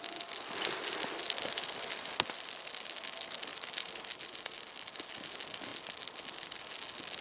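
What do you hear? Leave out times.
Small twig kindling fire crackling and hissing, with many fine snaps.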